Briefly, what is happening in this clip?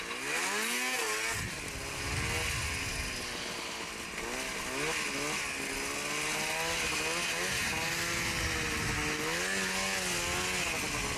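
Ski-Doo snowmobile engine revving up and down over and over as the throttle is worked on and off.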